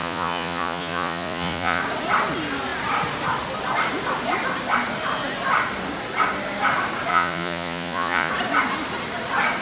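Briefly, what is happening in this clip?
Dogs barking and yipping repeatedly in many short barks throughout, over background chatter of people.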